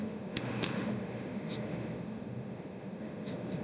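Low steady electrical hum of a recording room, with three short, sharp clicks in the first second and a few fainter clicks later on.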